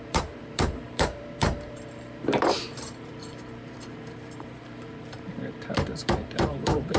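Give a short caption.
Small hammer tapping a bent-fork snail of flatware against a steel bench block to make it sit flat. Five quick, evenly spaced taps come first.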